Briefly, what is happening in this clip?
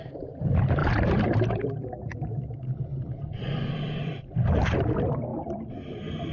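Diver breathing through a scuba regulator, heard underwater.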